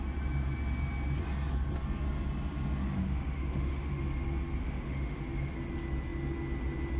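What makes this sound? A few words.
forklift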